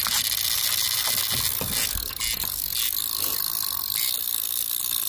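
Fishing reel's drag clicking rapidly and without pause as a hooked carp runs, stripping line off the spool against the loosened drag.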